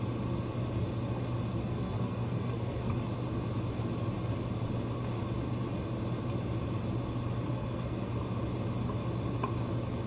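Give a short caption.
A nakiri knife slicing a red bell pepper on a wooden cutting board, with a few scattered sharp taps of the blade on the board. A steady hum and hiss underneath is louder than the cutting.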